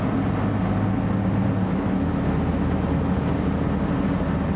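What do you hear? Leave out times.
PESA Link (DB class 633) diesel multiple unit running at speed, heard from inside: a steady engine drone and running noise.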